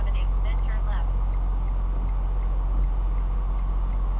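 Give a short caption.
Detroit DD15 diesel engine of a 2016 Freightliner Cascadia semi truck running at low revs while the truck creeps forward, heard from inside the cab as a steady low drone.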